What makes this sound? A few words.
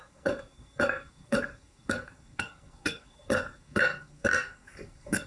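burp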